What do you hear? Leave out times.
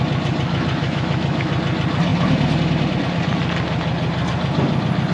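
Air-cooled flat-four engine of a 1978 VW Westfalia bus running as the van drives, its note rising and falling with speed.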